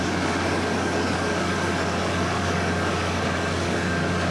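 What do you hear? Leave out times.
Heavy airport snow-clearing trucks running on a wet runway.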